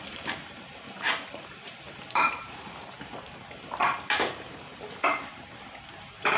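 Metal spatula stirring a wok of simmering broth with okra and tomatoes, knocking and scraping against the wok's side: about seven sharp clinks, roughly a second apart, over a steady low bubbling hiss.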